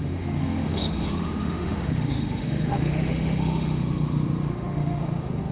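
Motor traffic on a highway: a steady low rumble that swells toward the middle and eases off near the end, as a vehicle passes.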